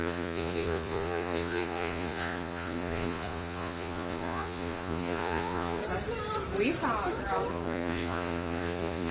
Amsterdam, Nederlands - Asian people talking
Asian people talking loudly into the street and quiet street ambiance on a sunny afternoon.
Amsterdam, Netherlands, 28 March 2019, 15:30